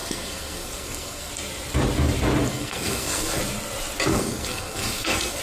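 Sliced onions and whole spices frying in oil in a pressure cooker, with a wooden spoon stirring and scraping against the pot. The spoon knocks several times from about one and a half seconds in, loudest around the middle.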